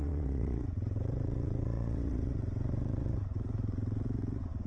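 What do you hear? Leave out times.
Enduro motorcycle engine running under load on a climbing trail, its pitch rising and falling with the throttle and dipping briefly several times.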